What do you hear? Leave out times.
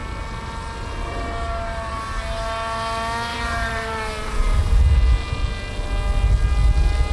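RC model plane's motor and propeller whining overhead as a steady pitched drone.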